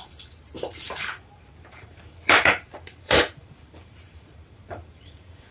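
Vinegar trickling from a glass bottle into a pot of water, faintly, for about a second and a half, then two sharp knocks a little past halfway.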